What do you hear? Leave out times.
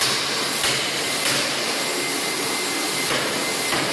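C41 series pneumatic forging hammer running with a steady loud air rush from its built-in compressor, its ram striking a red-hot bar being drawn out.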